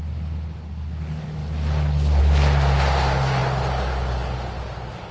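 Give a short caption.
C-130H Hercules four-engine turboprop at takeoff power, lifting off and climbing past.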